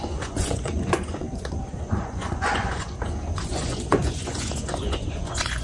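Close-miked eating: wet chewing and lip-smacking clicks as a person eats spicy curry and rice by hand, with fingers squishing through the rice and a big mouthful taken near the end.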